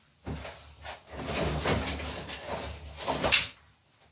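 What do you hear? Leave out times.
Dry firewood sticks knocking and rattling as they are picked out of a pile by hand: a few light knocks.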